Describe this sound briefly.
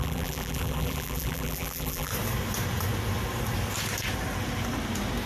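Crinkling and rustling of a foil seasoning packet being handled and shaken out, in a string of light clicks and crackles.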